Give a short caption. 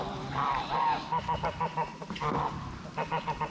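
Chickens clucking and cackling in runs of short repeated calls.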